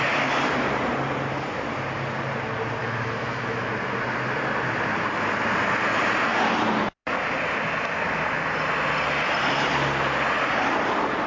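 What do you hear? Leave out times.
Street traffic.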